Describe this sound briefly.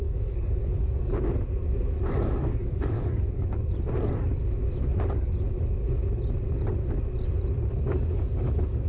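Steady loud rumble of a bike being ridden: wind on the microphone and road noise, with scattered clicks and rattles.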